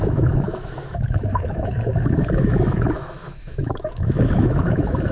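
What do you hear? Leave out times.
Diver breathing underwater through a Brownie's tankless hookah regulator.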